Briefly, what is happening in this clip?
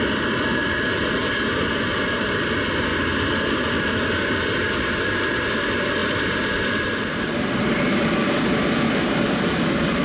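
Turbofan engines of a Boeing C-17A Globemaster III running on the ground: a steady, loud jet rumble and whine with thin high tones. Its tone shifts abruptly a few times.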